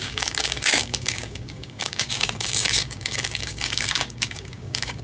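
Foil trading-card pack wrapper crinkling and crackling as it is handled and torn open, with its loudest crackle about a second in.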